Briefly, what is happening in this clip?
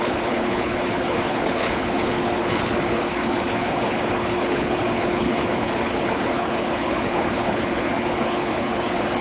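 Diesel engine of an NS Plan U diesel-electric train unit running steadily at standstill, a constant hum with a few held tones.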